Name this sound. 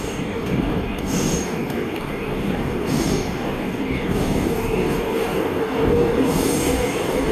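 subway train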